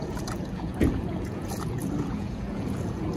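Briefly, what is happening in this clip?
Steady sloshing of water and wind noise, as from a small boat out on the water.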